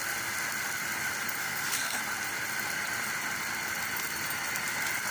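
Steady, even rushing noise of a lit gas-stove burner heating an iron tawa as a maize-flour roti cooks.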